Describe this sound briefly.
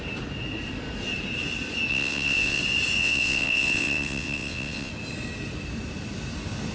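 Double-stack container train passing at close range: a steady rumble of steel wheels on rail, with high-pitched wheel squeal rising several times.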